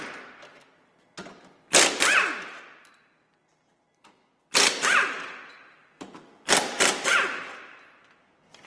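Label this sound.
impact wrench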